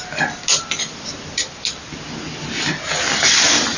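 Steel surgical scissors snipping along a metal ear-cropping clamp on a pit bull's ear: a quick series of short, sharp clicks in the first two seconds, the loudest one about 0.5 s in. A soft rustle follows in the second half, as the clamp and ear are handled.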